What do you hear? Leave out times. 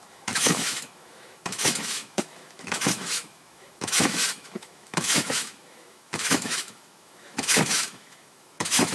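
Garden trampoline being bounced on.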